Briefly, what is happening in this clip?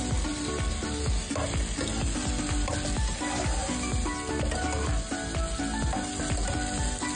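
Squid and broccoli sizzling as they stir-fry in a pot, with a metal spatula scraping through the food and now and then clicking against the pan.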